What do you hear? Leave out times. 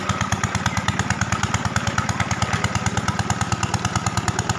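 Small engine-driven water pump running steadily with a rapid, even chug.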